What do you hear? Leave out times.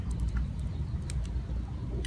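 Chickens clucking, with a few short calls and a quick run of clucks, over a steady low rumble. Scattered clinks come from a metal spoon and tongs against small ceramic bowls on a wire grill.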